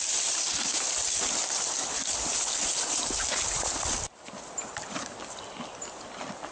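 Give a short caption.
A horse grazing close by, tearing and chewing grass and leaves in a steady run of crisp crunches, over a high hiss.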